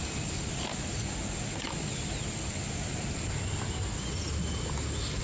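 Steady high-pitched drone of insects, over a low outdoor rumble, with two light clicks about one and two seconds in.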